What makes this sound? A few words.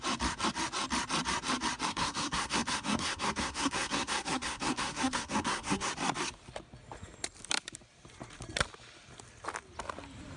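hand saw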